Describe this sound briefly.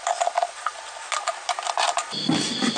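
Quick, irregular light clicks and ticks of small metal handling: pliers working on a tin can and steel flue pipe joined with duct tape.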